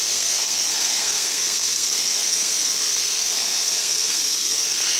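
Steady high-pitched chorus of night insects, an unbroken hiss-like trill.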